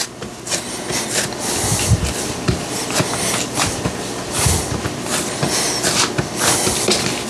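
Hands pressing and flattening pizza dough on a silicone pastry mat: faint, soft rubbing and patting with a few light taps.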